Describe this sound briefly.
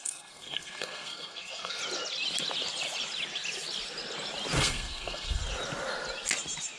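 Riverside ambience fading in from silence: birds singing over a steady rush of river water.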